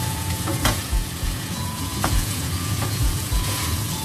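Cooked rice sizzling in a stainless steel frying pan while a wooden spoon stirs and tosses it, with a sharp click about a second in and a smaller one a little after two seconds.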